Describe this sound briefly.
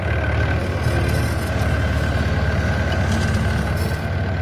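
Farmtrac tractor's diesel engine running steadily under load as it pulls a three-bottom mouldboard plough.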